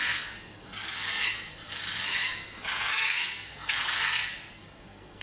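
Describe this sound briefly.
Macaws screeching.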